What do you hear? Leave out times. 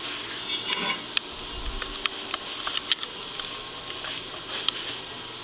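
Scattered clicks and metal knocks of handling in a machine shop.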